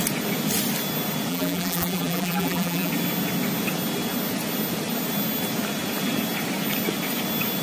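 Steady outdoor background hiss with no clear source, with a few faint clicks about half a second and half a second in.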